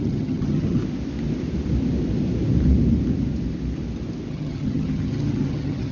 Sound effects > Natural elements and explosions
THUN-Samsung Galaxy Smartphone, CU Thunderclap, Boomer, Rumble, Heavy Staticish Rain Nicholas Judy TDC
A single thunderclap, boomer and rumble with distant heavy rain static.
boomer, clap, distant, heavy, Phone-recording, rain, rumble, single, static, thunder, thunderclap